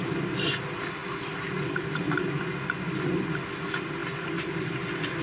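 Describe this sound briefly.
Soft wet eating sounds from a pot of soup pasta: a wooden spoon stirring and lifting noodles out of the broth.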